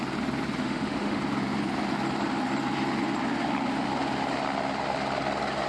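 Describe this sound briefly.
Sheriff's helicopter flying close by, a loud, steady rotor and engine noise.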